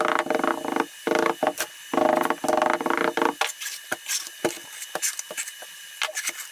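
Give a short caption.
Moulding sand being packed into a wooden casting flask with a hand rammer.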